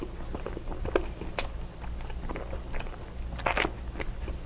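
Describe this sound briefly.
Close-miked chewing of spicy bibim-naengmyeon cold noodles in broth.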